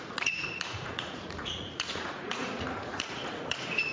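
Table tennis rally: the ball clicking off the rackets and bouncing on the table in a quick back-and-forth, about two to three hits a second, many hits with a short high ping.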